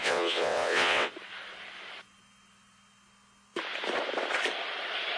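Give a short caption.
Unclear voices over a radio communication loop. Short transmissions with hiss cut in and out abruptly, about a dozen of them, with quiet hum between.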